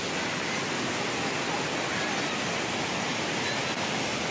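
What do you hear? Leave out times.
Steady rush of water from a waterfall.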